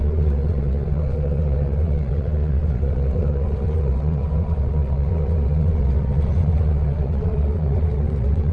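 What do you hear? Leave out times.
Inside a city transit bus travelling at freeway speed: a steady low drone of engine and road rumble.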